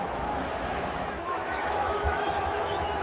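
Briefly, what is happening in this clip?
Steady arena crowd noise with a basketball being dribbled on a hardwood court.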